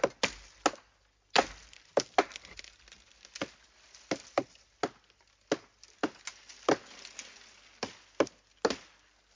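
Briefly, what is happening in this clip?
Axe chopping into wood.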